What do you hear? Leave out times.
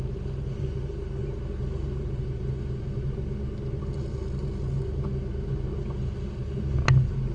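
Volvo Penta D4-225 diesel inboard running steadily while the boat trolls, with water rushing along the hull and a steady high whine over the engine hum.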